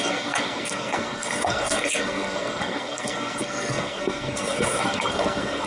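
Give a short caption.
Close-miked eating of chocolate raspberry mousse cake: soft wet mouth smacks and squishes of chewing, with scattered light clicks and scrapes of a plastic fork at irregular moments.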